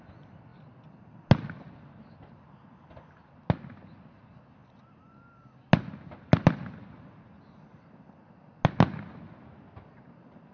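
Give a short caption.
Aerial firework shells bursting with sharp bangs, each trailing off in a short echo.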